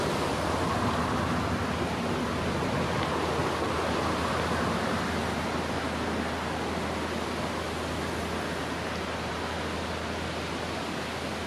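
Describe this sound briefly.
Steady outdoor background noise, an even hiss with no distinct events, with a faint low steady hum beneath it.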